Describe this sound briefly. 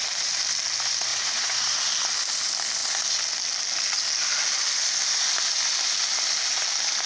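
Rainbow trout pieces sizzling steadily as they fry in oil in a pan.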